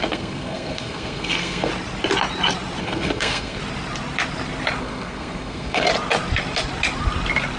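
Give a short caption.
Handling of a camera and lens: irregular clicks, taps and light rattles as a lens is fitted to the camera body and the camera is worked by hand, over a steady low hum.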